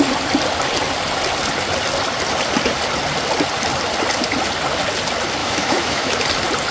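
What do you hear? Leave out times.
A shallow mountain stream running over rocks, a steady, even rush of water.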